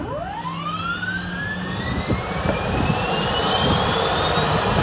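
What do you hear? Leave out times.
Auxiliary power unit of a Dash 8 turboprop starting.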